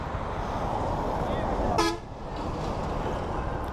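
Road and traffic noise around a moving motorcycle, with a short vehicle horn toot about two seconds in.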